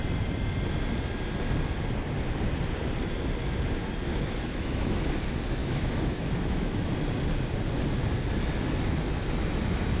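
Wind rushing over the camera microphone at road speed, with the steady running of a 1999 Honda CBR900RR FireBlade's inline-four engine underneath.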